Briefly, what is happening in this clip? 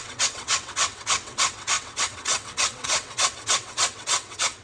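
A carrot being grated on a round stainless-steel hand grater.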